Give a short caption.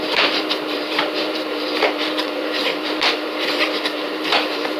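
Jumping jacks on a carpeted floor.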